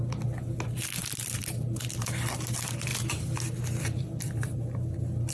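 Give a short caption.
Thin plastic wrapping crinkling and rustling in the hands as it is peeled off a pair of glasses, with many sharp crackles.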